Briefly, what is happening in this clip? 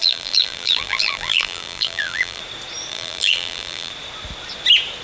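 Variable oriole singing: a long, varied string of quick whistled notes and rising and falling glides, mixed with short rasping notes.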